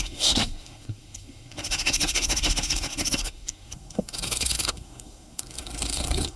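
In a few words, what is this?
chisel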